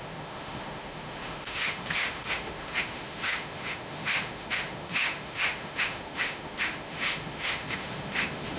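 A grooming brush stroked repeatedly through a dog's long coat, a run of short scratchy swishes about two or three a second, starting after a quiet second or two. The strokes are brushing absorbent cleaning powder back out of the coat.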